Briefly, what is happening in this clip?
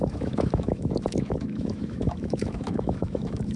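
Lake water lapping and splashing against a kayak's hull as it is paddled along, a busy run of irregular little slaps. Wind rumbles on the microphone underneath.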